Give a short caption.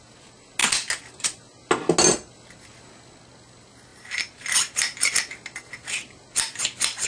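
Metal clicks and clatter from handling and squeezing an olive puller on copper pipe and compression olives.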